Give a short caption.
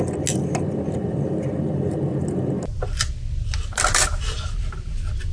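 Small clicks and rattles of plastic and metal parts as fingers work the hotend of a Bambu Lab P1P 3D printer loose.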